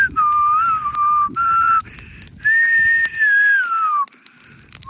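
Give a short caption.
A person whistling a slow tune in short phrases of held notes with small glides up and down, loud against a low background with faint crackling from a small fire of dry leaves.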